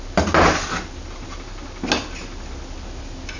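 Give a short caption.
A plywood saw guide with an aluminium rail and a circular saw knocking against a plywood workbench as they are set down.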